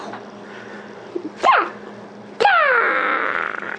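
A young child's playful wordless vocal noises: a short squeal about one and a half seconds in, then a louder, long call that slides down in pitch.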